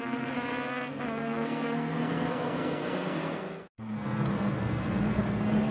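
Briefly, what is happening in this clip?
The Fiat 126's Yamaha R1 inline-four motorcycle engine running at high revs as the car laps the circuit, its pitch climbing slowly in two long pulls.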